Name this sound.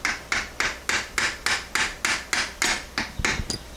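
tapping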